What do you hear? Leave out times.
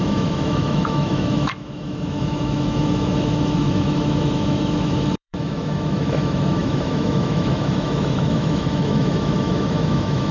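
Volvo FH12's diesel engine running steadily, heard close up at the air dryer's unloader valve.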